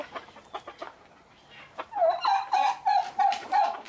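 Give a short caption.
Chickens clucking: scattered single clucks.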